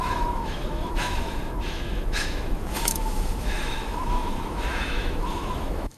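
A man gasping and panting in rapid, ragged breaths over strong blizzard wind, which has a heavy low rumble and a thin wavering whistle. The wind cuts off suddenly about five and a half seconds in.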